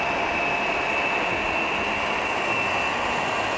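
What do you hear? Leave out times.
Radio-controlled scale model trucks driving: a steady high-pitched whine from the electric drive and gears over a dense background noise.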